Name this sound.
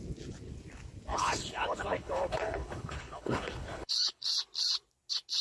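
fox call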